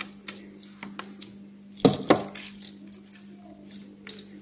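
Scattered light clicks and taps from hands handling fishing line and a small silicone stopper on a wooden table, with a louder pair of knocks a little over one and a half seconds in. A faint steady hum runs underneath.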